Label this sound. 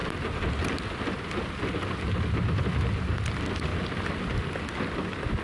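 thunderstorm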